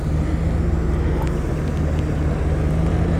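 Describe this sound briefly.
Heavy diesel engine of earthmoving machinery running under changing load, its pitch dropping and later rising again.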